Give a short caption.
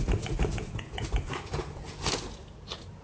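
Rapid, irregular clicking and rattling of objects being handled and set down on a table.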